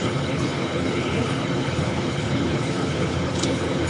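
Large stainless steel pot of water at a rolling boil, bubbling steadily with fish cakes cooking in it.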